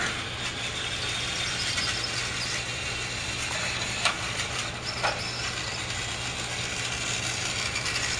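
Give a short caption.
Battery-powered Thomas TrackMaster toy trains running on plastic track: the steady whir of their small motors and wheels.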